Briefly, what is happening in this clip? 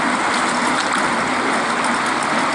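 Steady rush of lake run-off water pouring out through a stone culvert.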